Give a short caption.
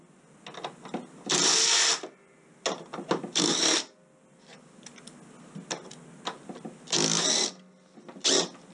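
Cordless drill-driver spinning screws out of the plates over a lawnmower's wheel drive in about ten short bursts.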